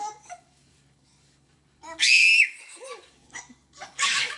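Twin babies laughing and squealing at each other: a short giggle, then a loud high-pitched shriek about two seconds in, and a burst of laughter near the end.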